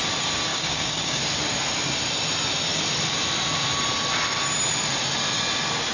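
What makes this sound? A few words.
ambient noise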